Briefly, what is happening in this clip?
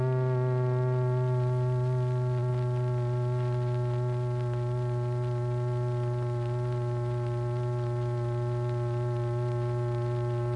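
A sustained low humming tone with a ladder of overtones: the tone that sets the membrane vibrating.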